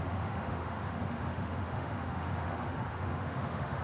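Diesel locomotive of a TRE commuter train running with a steady low rumble as the train moves slowly back into the station after overshooting the platform.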